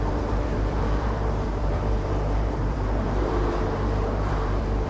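A steady, unbroken engine drone with a low hum.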